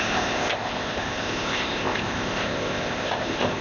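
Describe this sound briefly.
Kubota mini excavator's diesel engine running steadily under digging load, with a scatter of sharp knocks and cracks from the bucket working the soil.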